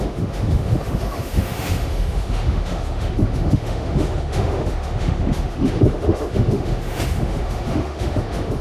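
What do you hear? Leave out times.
Wind buffeting the microphone over the wash of small waves on the shore, a rough, fluctuating rumble with a few brief sharper peaks.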